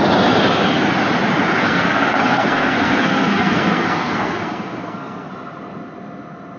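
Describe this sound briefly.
Electric double-deck regional train (class 146 locomotive with double-deck coaches) passing on the rails.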